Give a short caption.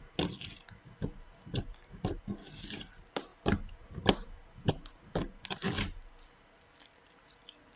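Hands pressing and folding a soft glossy slime, making quick wet crackles and pops as air pockets in it burst.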